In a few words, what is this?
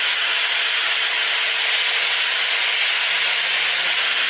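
angle grinder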